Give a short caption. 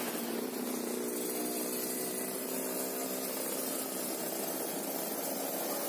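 Two-stroke Kawasaki Ninja 150 RR sport motorcycles running on the road, their engines revving up and down so the pitch keeps rising and falling.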